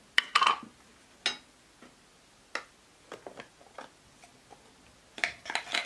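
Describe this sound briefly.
Small hard objects clicking and knocking on a desktop as nail-art tools and a round stamping plate are picked up and set down.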